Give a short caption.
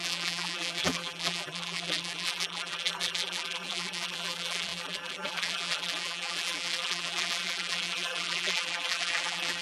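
Model train running along layout track.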